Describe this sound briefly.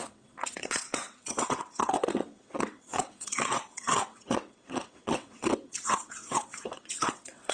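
A person biting and chewing hard ice.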